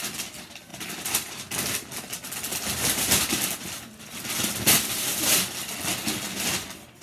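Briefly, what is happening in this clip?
Gift wrapping paper being torn and crumpled by hand as a wrapped box is unwrapped.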